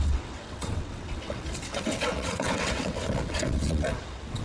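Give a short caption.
Dry twigs crackling with scattered, irregular snaps as they catch and smoke beneath a pile of charcoal briquettes.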